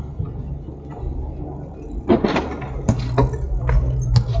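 A bicycle being ridden, rattling and clicking over a low steady rumble. The clicks and knocks come thicker in the second half.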